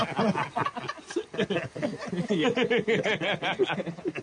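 Several men laughing heartily together, in quick repeated bursts that are loudest in the second half.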